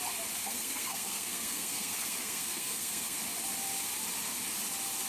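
Mushroom-shaped splash-pool fountain shooting a column of water that falls and splashes steadily onto the umbrella and the pool, with faint distant voices.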